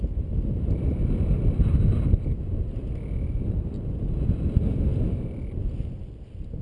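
Wind buffeting the microphone of a camera mounted on a paraglider in flight, a low, gusty rumble that swells and eases, dipping briefly near the end.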